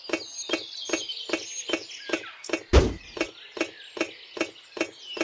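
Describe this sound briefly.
Small plastic toy doors and windows knocking as they are picked up and set down, with short bird chirps.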